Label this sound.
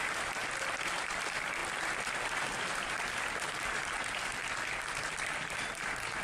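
applause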